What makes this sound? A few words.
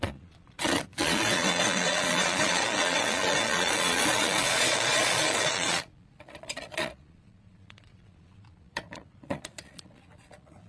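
cordless ratchet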